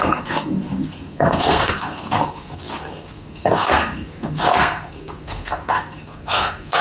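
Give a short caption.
Stainless steel hawkbill knife scraping and prying coconut meat away from the inside of the shell.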